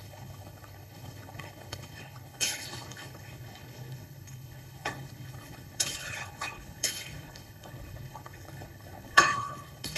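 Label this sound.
cooking pan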